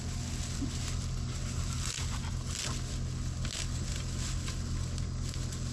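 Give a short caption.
Rice paddy herb stems being cut during harvest.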